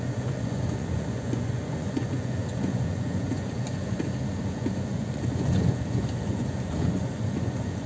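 Steady low rumble of a car driving slowly over a dirt track, heard from inside the cabin, with a few faint ticks.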